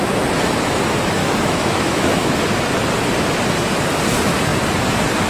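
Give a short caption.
Ocean waves breaking and surf washing steadily, a loud, continuous rush of churning water.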